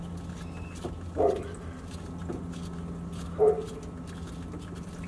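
Short yelp-like animal sounds, two clear ones about two seconds apart with a fainter one between, over a steady low hum.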